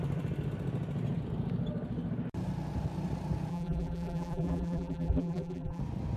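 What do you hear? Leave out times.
Go-kart engine running loud and steady as the kart is driven.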